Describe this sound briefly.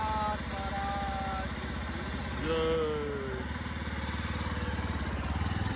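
Motorcycle engine running as two riders set off.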